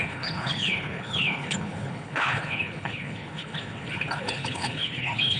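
Small birds chirping in short, repeated calls that slide downward in pitch. A single sharp clink of a metal spoon comes about two and a half seconds in.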